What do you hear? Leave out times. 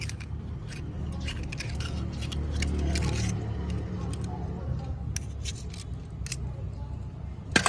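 A small knife prying open and scraping fresh oysters: a run of sharp clicks and scrapes of steel on shell, with shell chips dropping into a metal basin.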